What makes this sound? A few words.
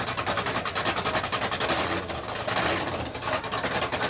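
truck engine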